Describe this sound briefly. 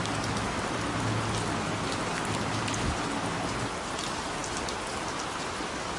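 Steady rain falling, an even hiss with a few sharp taps here and there.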